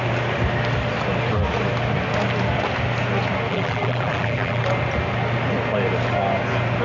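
Indistinct, low voices of people talking at a distance over steady outdoor background noise, with a steady low hum and a few faint clicks.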